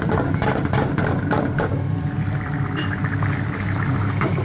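Sliced garlic frying in hot oil in a frying pan, sizzling and crackling, with the crackles busiest in the first two seconds. A steady low hum runs underneath.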